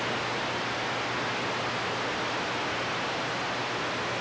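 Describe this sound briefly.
CB radio on channel 28 (27.285 MHz) receiving only band noise: a steady hiss with a low hum under it. The squelch is open and no station is transmitting.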